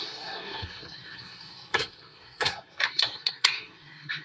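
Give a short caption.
Sharp metallic clicks and knocks from hand work on a diesel injector nozzle tester as the injector is fitted and set.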